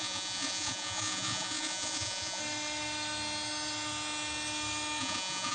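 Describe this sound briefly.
Shapeoko 3 CNC router's spindle whining steadily as its bit cuts through the edge of a plywood monitor bracket.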